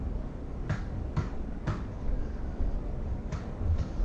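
Computer mouse button clicking: three quick clicks about half a second apart, then one more a second and a half later.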